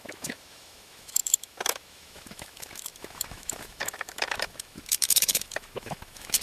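Metal hooks and ratchet buckles on heavy-duty ratchet straps clinking and rattling in short bursts of rapid clicks as the straps are handled and hooked onto the front of the car.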